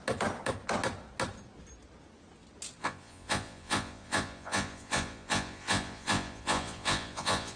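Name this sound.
hammer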